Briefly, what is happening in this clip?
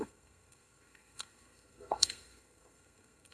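A man sipping from a paper cup.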